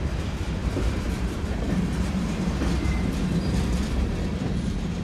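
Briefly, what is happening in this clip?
Train rolling past on the track with a steady rumble, its wheels giving several short, high squeals.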